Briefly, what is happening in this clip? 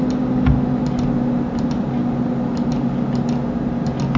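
Computer mouse buttons clicking repeatedly, many of the clicks in quick pairs, with keyboard keys pressed between them, over a steady low hum.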